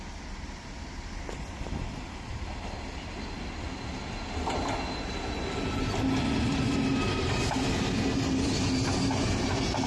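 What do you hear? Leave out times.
Italo high-speed train rolling into the station.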